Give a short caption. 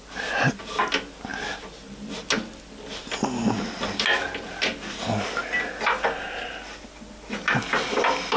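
A spanner clinking on the steel table-stop bolt and lock nut under a bandsaw table, in a run of sharp metallic clicks and taps with quieter gaps. The bolt is being turned to set the table square, at 90°, to the blade.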